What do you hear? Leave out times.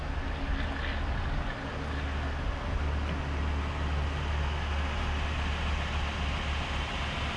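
Ford Police Interceptor Utility's engine idling with a steady low hum.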